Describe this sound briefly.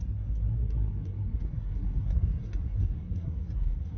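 Car driving in the rain.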